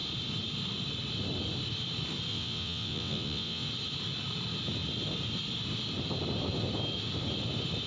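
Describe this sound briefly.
Steady, loud traffic and engine noise heard from a moving vehicle in slow city traffic crowded with motorcycles and cars, with a constant high whine over a fluctuating low rumble.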